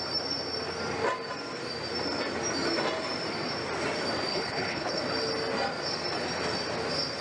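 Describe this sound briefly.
Cat 340F UHD demolition excavator with its Cat C9.3 diesel and hydraulics under load, its crusher jaw biting into concrete. A steady mechanical din with grinding and crumbling, over which a high metallic squeal keeps coming and going.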